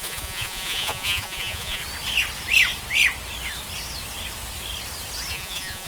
湖埔路, Lieyu Township - Birds singing
Birds singing, Traffic Sound, Dogs barking
Zoom H2n MS+XY